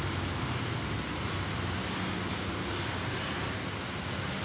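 Steady outdoor background noise: an even hiss with a low hum underneath, unchanging throughout.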